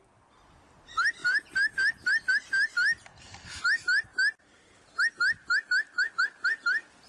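A parrot calling: runs of short, sharp, rising whistled chirps, about five a second, broken by brief pauses. A man's shouted call ends at the very start.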